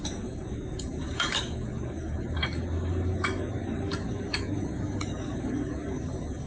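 Metal fork clinking against ceramic plates and a salad bowl while eating: about seven light, separate clinks, the sharpest two close together about one and a half seconds in, over a steady low background hum.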